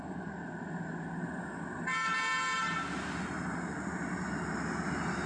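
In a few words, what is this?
truck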